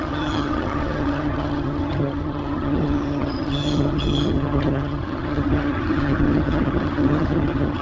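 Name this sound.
engine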